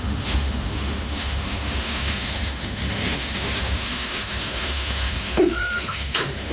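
Thin plastic bags crinkling and rustling as balls of garri (eba) are unwrapped by hand, over a steady low hum.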